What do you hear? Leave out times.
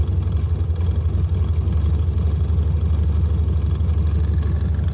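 Volkswagen Fusca (Beetle) air-cooled flat-four engine idling steadily and loudly, turning the accessory belt during a test run of a homemade belt tensioner for its retrofitted power-steering pump.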